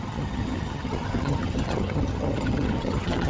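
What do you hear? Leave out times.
Mountain bike riding over a dirt trail: a continuous rattling clatter of tyres over rough ground and the bike's chain and frame shaking.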